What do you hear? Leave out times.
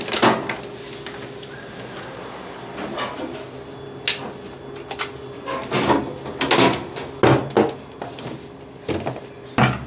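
Irregular knocks, clacks and clicks from hands handling a washing machine.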